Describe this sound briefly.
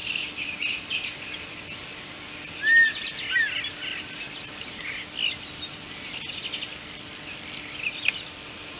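Steady high-pitched drone of insects.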